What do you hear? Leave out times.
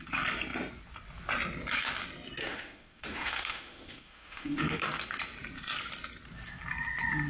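Spam slices sizzling in hot oil in a nonstick frying pan, a steady hiss, with frequent light clicks and scrapes of tongs turning the slices against the pan.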